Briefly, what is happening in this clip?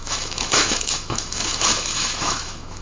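Hands handling trading cards and their plastic packaging: irregular sharp clicks and snaps.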